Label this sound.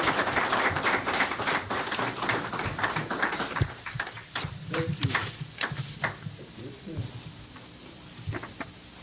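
applause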